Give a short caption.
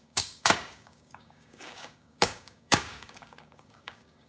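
Kitchen knife chopping through king crab leg shells onto a wooden cutting board, cracking them into small pieces: about ten sharp, uneven chops.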